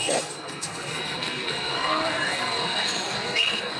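Steady background noise of cars queued at a toll booth, with a faint high whine throughout and one short, sharp rising chirp about three and a half seconds in.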